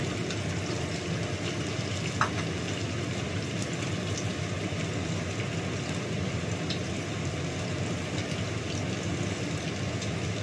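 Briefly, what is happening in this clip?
Steady kitchen noise while cooking: an even hiss over a low hum, with a few light clicks of dishes and utensils.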